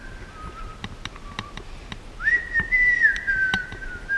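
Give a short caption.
A person whistling a slow tune in short phrases, with brief pauses between them.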